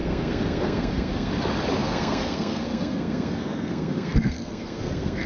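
Wind buffeting the microphone over surf washing against jetty rocks, with a single sharp low thump about two-thirds of the way through and a short high whir near the end.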